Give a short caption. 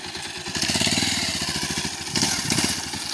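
Motorcycle engine running with an even firing beat.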